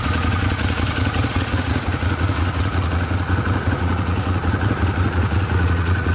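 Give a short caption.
Arctic Cat Wildcat 1000X side-by-side's V-twin engine idling steadily.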